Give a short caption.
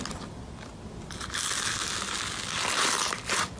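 Hands pressing, squeezing and kneading slime in tubs and bowls, making dense crackling and popping with wet squelches.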